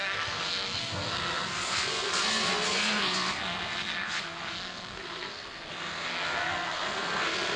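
Several 125 cc two-stroke motocross bikes revving hard on the track, their engines overlapping and rising and falling in pitch as the riders work the throttle.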